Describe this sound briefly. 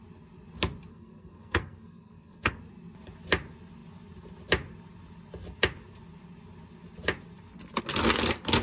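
Chef's knife cutting garlic cloves on a plastic cutting board.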